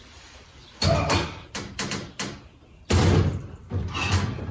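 Knocks and clunks of a heavy 8-inch chrome-plated steel exhaust stack being shifted against a truck's cab and mount. A series of sudden hits, the heaviest about three seconds in.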